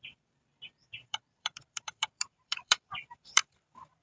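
An irregular run of small, sharp clicks and taps, about a dozen, from fingers handling chilies over a ceramic bowl and plate. Two sharper clicks come near the end.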